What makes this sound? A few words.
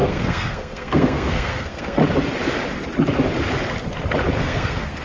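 dragon boat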